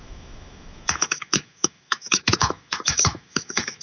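A quick, irregular run of light, sharp clicks, starting about a second in and continuing to the end.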